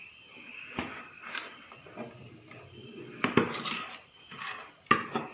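A metal spoon scraping and knocking against a steel vessel as thick idli batter is scooped and poured out, with a few sharp clinks, the loudest about three and a half seconds in.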